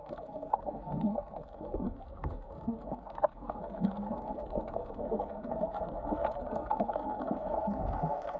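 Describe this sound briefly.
Muffled underwater water noise picked up by a camera in a waterproof housing while snorkeling.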